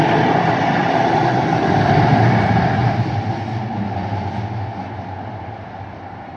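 Light rail train passing close by and pulling away, its running noise loud at first and then fading steadily over the last five seconds as it recedes down the track.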